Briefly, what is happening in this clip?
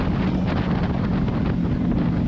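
Wind rushing over the microphone of a motorcycle at road speed, over the steady drone of the Kawasaki Z300's parallel-twin engine.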